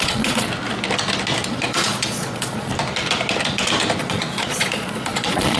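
Typing on a computer keyboard: quick, irregular key clicks, over a faint steady low hum.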